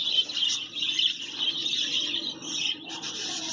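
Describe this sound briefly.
Many budgerigars chirping and chattering together in a dense, unbroken high-pitched chorus.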